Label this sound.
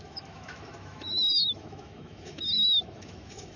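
pigeon squab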